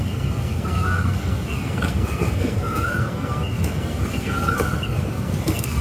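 A bird calling over and over, a short call about every two seconds, over a steady low rumble.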